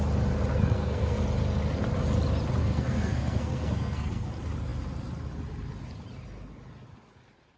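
Sailboat's engine running steadily under way, a low hum with wind and water noise over it, fading out over the last few seconds.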